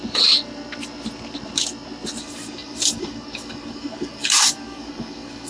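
Trading cards and foil pack wrappers being handled on a tabletop: scattered light clicks and short rustles. The loudest is a brief crinkle about four and a half seconds in.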